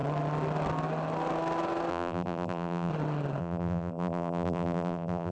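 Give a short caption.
Rally car engine pulling hard through the gears.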